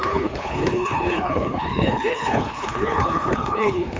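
Crowd of spectators cheering and calling out, many high voices overlapping, some held in long calls that rise and fall.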